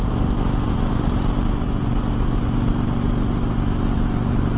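Motorcycle V-twin engines running steadily at highway cruising speed, an even engine hum under constant wind and road noise.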